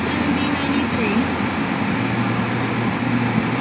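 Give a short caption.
Steady engine and tyre rumble of a car driving down a road, heard from inside the cabin.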